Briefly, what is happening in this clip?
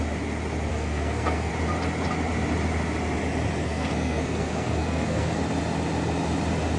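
Caterpillar E200B excavator's diesel engine running steadily, its low drone swelling briefly as the machine works its hydraulics, with a few short sharp knocks.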